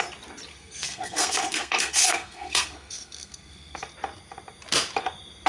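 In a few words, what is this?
soldering tools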